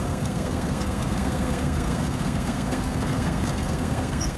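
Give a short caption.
Rio Grande Southern Galloping Goose #7 rail motorcar running along the track, heard from the cab: its engine and wheels make a steady low rumble.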